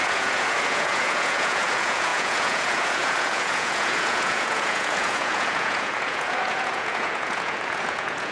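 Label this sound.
crowd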